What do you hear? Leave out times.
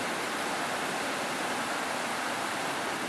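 Heavy rain pouring steadily on roofs, a dense, even rush of water noise with no thunder.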